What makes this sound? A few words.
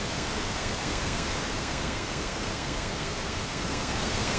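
hiss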